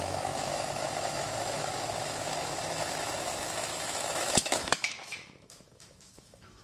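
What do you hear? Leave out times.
Model Hero's engine (aeolipile) spinning at speed, its steam jets hissing with a steady hum.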